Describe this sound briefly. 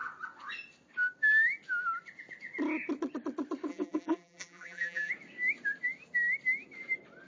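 Caged magpie and black-throated laughingthrush whistling and calling: varied clear whistled phrases and gliding notes, with rapid rattling trills.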